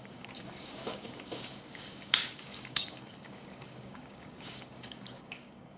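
Eating utensils clicking against a bowl while eating hot pot: two sharp clinks about half a second apart, with a few softer clicks around them.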